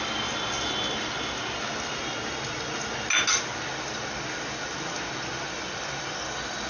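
Diced potatoes frying in oil in a covered steel kadhai: a soft, steady sizzle, with two sharp clicks in quick succession about three and a half seconds in.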